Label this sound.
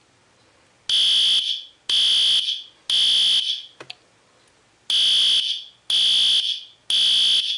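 fire alarm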